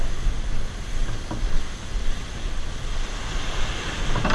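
Wind buffeting the microphone in gusts over small surf washing on the shore, with a short knock near the end.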